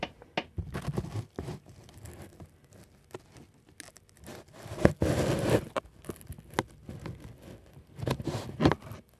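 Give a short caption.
Handling noise: irregular rustling, scraping and sharp clicks.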